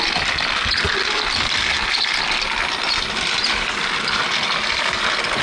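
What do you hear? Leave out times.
Battery-powered Thomas & Friends TrackMaster toy engine running along plastic track with a truck in tow: a steady whir of its motor and gears with rapid clicking and rattling throughout.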